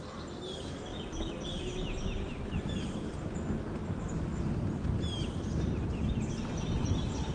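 Mobility scooter travelling along an asphalt street, its motor and tyres making a steady low rumble. Birds chirp in short, high, falling notes throughout.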